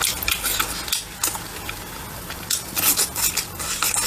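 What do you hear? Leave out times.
Close-miked eating of braised pork intestines: chewing and mouth sounds, with frequent sharp clicks of chopsticks against the bowl.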